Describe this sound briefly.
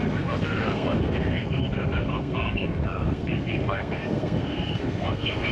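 Strong wind buffeting the microphone over sea noise aboard a sailboat, with a handheld VHF radio's voice traffic coming through in broken snatches.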